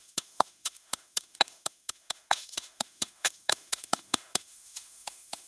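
Stone pestle pounding chilies and garlic in a small mortar: quick, even knocks at about four strokes a second, which turn softer about four and a half seconds in.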